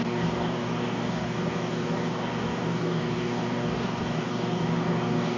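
Steady hum of cooling fans in still-powered film projection equipment, with several steady tones over an even whir.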